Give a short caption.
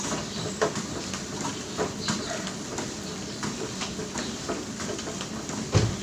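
Footfalls on a treadmill belt at a slow walk.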